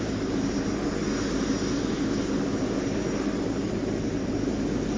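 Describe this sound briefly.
Helicopter engine and rotor running steadily at a constant level, with a faint high turbine whine above the low rotor and engine note.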